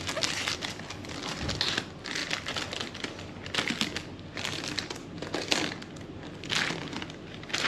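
Laptop packaging being handled and unwrapped: irregular crinkling and rustling, with louder crackles about once a second.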